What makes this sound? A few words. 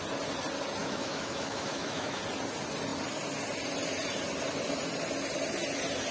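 machinery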